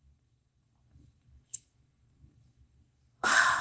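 A woman's sigh: a single breathy exhale of about half a second near the end, after a few seconds of near silence broken by one faint click.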